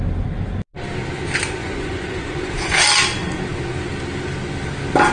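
Metal kitchenware clinking against a kadai holding hot oil, with a short, louder hiss about two and a half seconds in and a ringing metal clink near the end.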